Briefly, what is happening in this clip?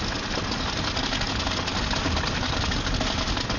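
Drums and electric and bass guitars being dragged on ropes along wet asphalt, giving a steady, harsh scraping noise picked up through the guitars' line feeds and an overhead mic on the drums.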